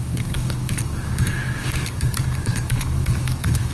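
Typing on a computer keyboard: irregular key clicks, a few a second, over a faint low hum.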